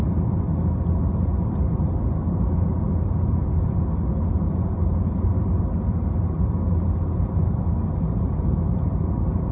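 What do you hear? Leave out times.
Steady low road rumble of a car driving at highway speed, tyre and engine noise heard from inside the cabin.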